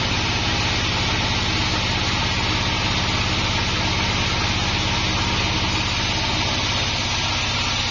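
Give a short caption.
Large band sawmill running steadily, belt-driven by a stationary engine, as a log on the carriage is fed through the blade.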